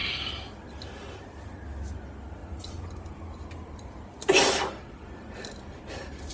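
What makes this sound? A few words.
breathing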